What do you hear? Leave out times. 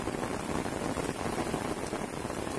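Steady rain falling on an umbrella held just over the microphone: a dense, even hiss of drops.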